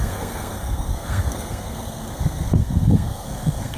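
Wind rumbling on the microphone, with a few soft low thumps about three seconds in.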